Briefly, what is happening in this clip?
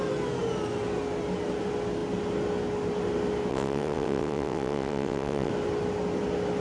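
Bosch router in a router table whining at full speed.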